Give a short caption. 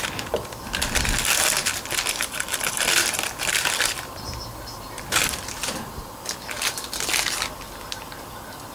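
Wrappers of baseball card packs being torn open and crinkled by hand, in faint, irregular bursts of rustling.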